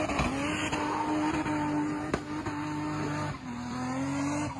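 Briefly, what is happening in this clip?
Turbocharged Nissan TB45 straight-six petrol engine of a Y61 Patrol held at high revs under load while the truck drives hard through mud.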